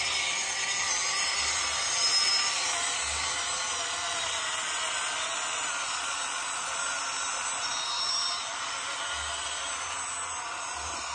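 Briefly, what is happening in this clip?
Electric motor and gearbox of a WPL B16 six-wheeled RC truck whining steadily as it drives through mud.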